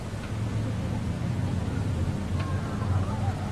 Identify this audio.
Soundscapes > Urban
AMBUrbn Large square and fountain with people in the evening, Malmö, Sweden
Recorded 19:18 13/05/25 A summer evening at the large square “Stora Torget”, where people walk past or sit on benches. Some kids make noise, and bicyclists bike over a manhole cover. There’s a fountain streaming nearby. There’s also a few seagulls and doves calling, as well as the urban ambience. Zoom H5 recorder, track length cut otherwise unedited.